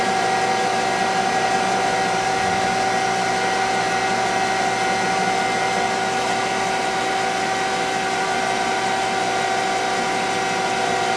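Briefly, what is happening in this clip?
Citizen F12 CNC Swiss-type lathe running its program with the main spindle turning at 2500 rpm: a steady machine whir with several constant whining tones.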